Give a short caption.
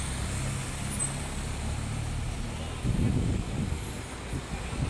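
City street traffic.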